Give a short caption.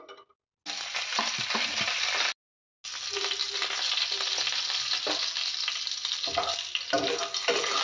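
Hot oil sizzling in a nonstick kadai as whole spices and dried red chillies fry for the tempering, with the spatula scraping and tapping against the pan.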